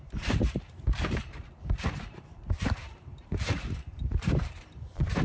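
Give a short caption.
A person bouncing on a trampoline.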